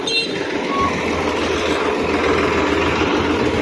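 Tractor engine running steadily, its low hum growing stronger about a second in. Two short high beeps sound right at the start.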